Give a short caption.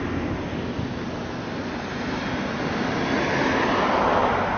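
Motor vehicles, motorbikes among them, passing on a road one after another, each one swelling and fading; about four pass by.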